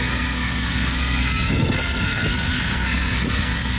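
A fishing boat's onboard machinery running with a steady low hum, and a faint high whine that slowly rises and falls above it. A few short knocks sound around the middle, the loudest about two seconds in.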